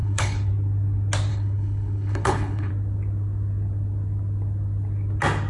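A power strip's rocker switch clicked three times about a second apart, then a single louder click near the end, over a steady low hum: power being switched on and off to a projector that stays dead.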